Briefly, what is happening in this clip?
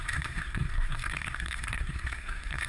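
Mountain bike rolling fast over a gravel and dirt trail: tyre noise on loose stones with constant rattling and knocking of the bike over the rough surface, mixed with wind on the microphone.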